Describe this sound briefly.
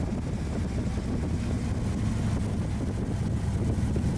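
Motorcycle engine running steadily at cruising speed, with wind noise on the microphone.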